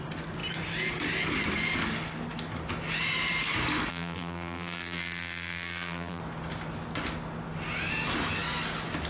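VARRAM Pet Fitness robot's small wheel motors whirring in several short spurts, with brief rising and falling whines, as it drives on a wooden floor. A steady low hum runs underneath.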